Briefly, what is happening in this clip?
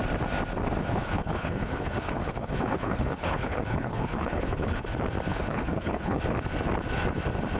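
Steady wind rush over the microphone mixed with the drone of a motor scooter's engine, cruising at about 50 km/h.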